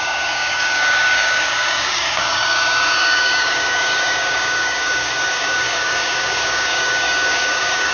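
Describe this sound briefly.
Craft embossing heat tool running, blowing hot air with a steady rush and a thin steady high whine, heating clear glitter embossing powder on a stamped card so it melts.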